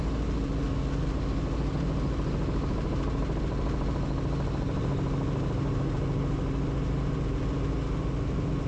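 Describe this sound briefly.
Helicopter in flight.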